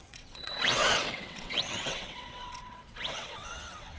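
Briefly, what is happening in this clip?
Arrma Big Rock 3S RC monster truck's brushless electric motor whining in several bursts of throttle, the pitch rising as it speeds up and falling as it backs off.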